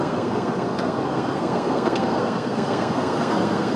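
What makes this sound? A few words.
surf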